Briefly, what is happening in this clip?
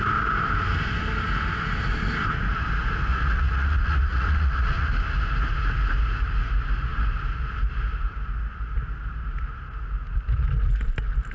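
Airflow rushing and buffeting over the microphone as a hang glider glides in low over grass to land.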